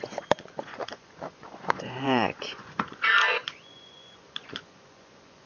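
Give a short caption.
Battery-powered saxophone Santa toy sounding in short, high-pitched bursts that break off, one sliding down in pitch, among clicks and knocks of the toy being handled; it keeps cutting off in the same spot.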